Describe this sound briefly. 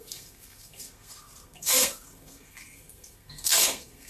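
A metal spoon scraping and pressing soaked chopped okra against a stainless-steel mesh sieve to strain out its liquid: about ten short, irregular scrapes.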